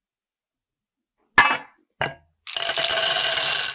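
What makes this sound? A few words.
chocolate chips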